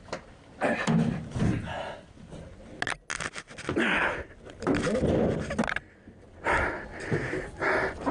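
Clunks, thuds and scraping as a Kawasaki Brute Force 300 ATV is manhandled up into a pickup truck bed, with a sharp knock about three seconds in. No engine is running.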